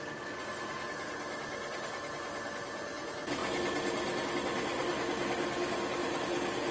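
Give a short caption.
Electric fleece-finishing machine for sheepskins spinning up and running with a steady whine as a wool pelt is worked against its rotating roller.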